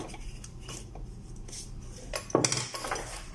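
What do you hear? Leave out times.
Light clicks and clinks of a metal lamp holder and its parts being handled and set down on a countertop.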